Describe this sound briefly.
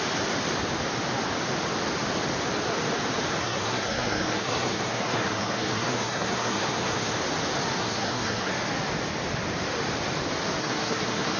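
Waterfall in the Pöllat Gorge, a steady loud rush of falling water that does not let up.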